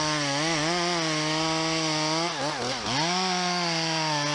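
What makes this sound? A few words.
chainsaw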